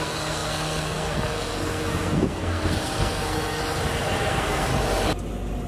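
Outdoor street noise with road traffic running. It cuts off abruptly near the end to a quieter indoor hum.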